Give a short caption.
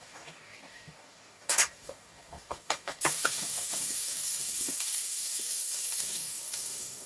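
Light knocks and clatter of wooden offcuts being handled.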